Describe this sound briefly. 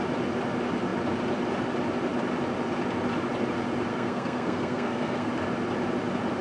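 Microwave oven running: a steady low hum over an even rush of noise.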